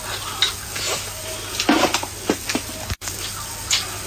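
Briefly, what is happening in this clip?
A person eating corn-grit rice from a bowl with chopsticks: a scatter of short clicks and mouth sounds.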